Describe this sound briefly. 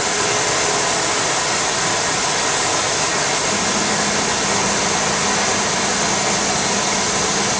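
80 W CO2 laser cutting machine running while it cuts a PVC sheet: a steady, even hiss.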